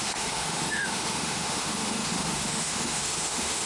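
Sphynx cat purring softly. A sharp click sounds about a third of a second in, and a tiny high squeak falling in pitch about a second in.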